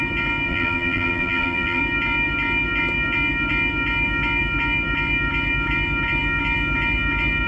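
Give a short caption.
Railroad grade-crossing warning bell ringing steadily in a rapid, even rhythm, over the low rumble of an approaching train.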